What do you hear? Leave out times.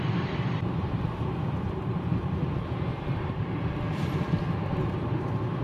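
Electric trains moving on the tracks.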